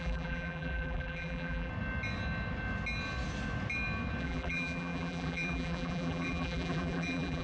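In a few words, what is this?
freight train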